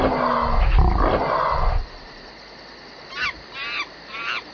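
Two loud growling roars of wild animals, each about a second long, then quieter repeated short chirping calls of night creatures from just past the middle.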